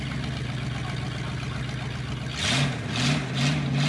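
Third-generation Chevrolet Camaro engine idling steadily, then, a little past halfway, blipped several times in quick succession, each blip a short rise in revs that falls back to idle.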